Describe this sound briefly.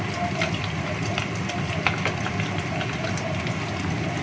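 Chicken wings deep-frying in a pot of hot oil: a steady sizzle full of small pops and crackles, stirred with a wooden spatula.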